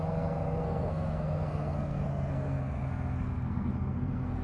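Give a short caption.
A motor vehicle's engine running steadily over road rumble.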